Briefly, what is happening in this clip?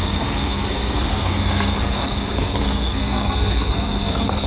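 Night insects such as crickets chirring steadily in several high pitches at once, over a steady low rumble.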